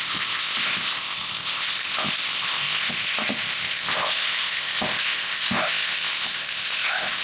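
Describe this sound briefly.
Nasi goreng sizzling in a hot non-stick pan while a slotted spatula stirs and turns it, with irregular scraping and tapping strokes over a steady frying hiss.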